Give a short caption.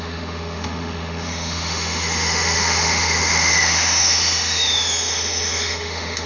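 Electric shear wrench running on tension-control bolts, with a few sharp cracks as the bolt tips snap off; a steady low hum sits underneath.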